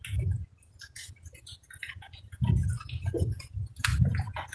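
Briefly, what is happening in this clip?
Rainwater dripping: faint, irregular taps of drops landing on wet surfaces.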